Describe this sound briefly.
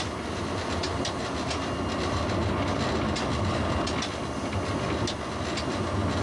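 Running sound inside a moving diesel locomotive's cab: a steady low drone.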